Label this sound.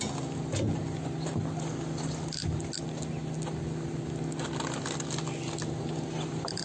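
fishing reel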